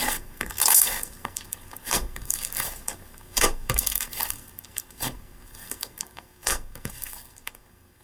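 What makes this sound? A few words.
slime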